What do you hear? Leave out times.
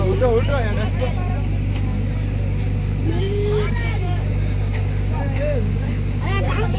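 Diesel engine of a JCB backhoe loader running steadily as it pulls an overturned backhoe upright by chain.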